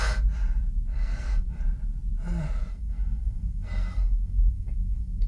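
A man breathing audibly, with four separate breaths in and out and a brief low vocal sound about two seconds in. A steady low hum runs underneath.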